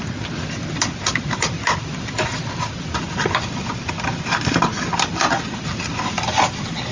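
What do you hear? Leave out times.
Scattered small clicks and taps of a stiff Kydex holster and hand tools being handled and worked.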